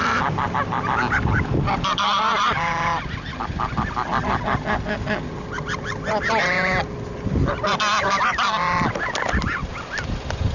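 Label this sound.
goose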